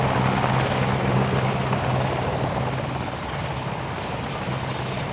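AgustaWestland Merlin helicopter in low flight: a steady rotor and turbine drone with a constant low hum, easing off a little in loudness partway through.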